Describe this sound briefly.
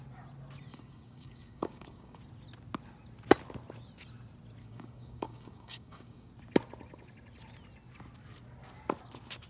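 Tennis ball rally on a wet hard court.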